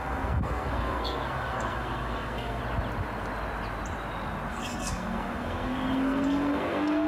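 Wind buffeting the microphone with a steady low rumble, broken by a knock about half a second in and a few short bird chirps. Near the end a vehicle engine note rises in pitch as it accelerates.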